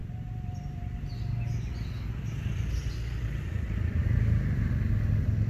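A low, steady engine hum that grows louder, with faint bird chirps in the first couple of seconds.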